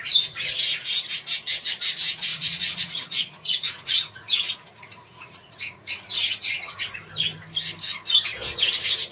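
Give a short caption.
A flock of budgerigars chattering: a dense stream of quick, high chirps and warbles that swells and ebbs.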